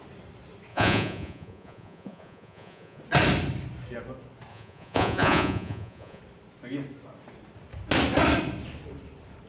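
Punches smacking into padded focus mitts: a single loud smack, another about two seconds later, then two quick two-punch combinations, each hit ringing out in the echo of a large gym hall.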